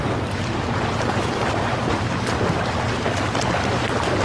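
Small waves lapping and splashing among rocks at a lake's edge: a steady quiet wash of water with scattered small splashes.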